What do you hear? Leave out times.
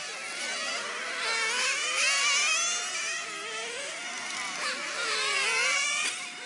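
Several 1/10-scale nitro touring cars running at high revs, their small glow engines overlapping in a high whine that keeps rising and falling as they accelerate and lift off around the track.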